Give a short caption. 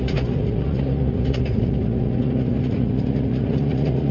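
Two in-car recordings of a Subaru rally car's flat-four engine at speed, one in each stereo channel, its pitch rising and falling as the driver accelerates and lifts on a dirt stage. Sharp clicks of gravel and stones hitting the car are scattered throughout.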